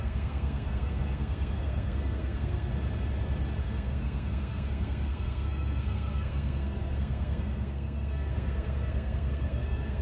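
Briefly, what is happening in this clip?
Steady, loud low engine rumble that does not change, with faint steady higher tones above it.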